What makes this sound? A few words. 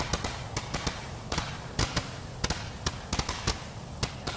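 roman candle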